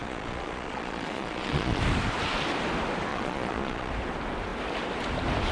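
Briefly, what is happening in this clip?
River whitewater rushing steadily.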